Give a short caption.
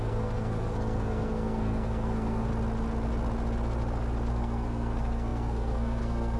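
Piper PA-28's piston engine and propeller running at run-up power while the aircraft is held on the brakes.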